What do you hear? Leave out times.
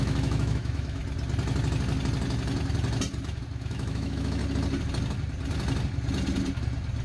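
Motorcycle engine running after being brought back to life following winter storage, the revs rising and falling.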